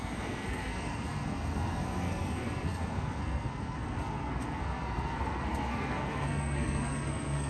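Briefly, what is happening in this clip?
City street traffic.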